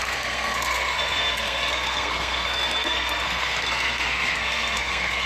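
Model freight train running past on sectional track: a steady mix of wheel noise on the rails and a high motor whine.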